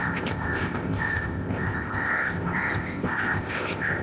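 Crows cawing faintly in the background: a steady run of short, repeated calls.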